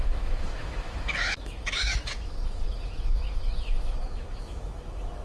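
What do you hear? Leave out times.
Woodpecker calls from several recordings in turn, with the recording changing a few times.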